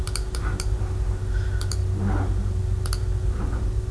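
Computer mouse button clicks, faint and sharp: a few quick clicks in the first second, then a close double click just before two seconds and another about three seconds in. A low steady hum runs underneath.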